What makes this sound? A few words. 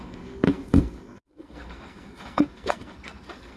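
cake pan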